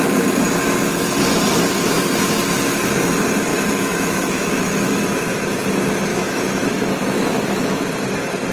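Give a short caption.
Royal Enfield Classic 350's single-cylinder engine running steadily under load in fifth gear at road cruising speed, with wind rush on the helmet microphone.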